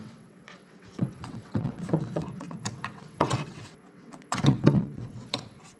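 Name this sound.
cordless screwdriver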